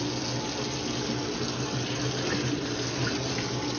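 Kitchen tap running a steady stream of water into a sink, splashing around the drain, with a brief dip in the flow sound about three seconds in.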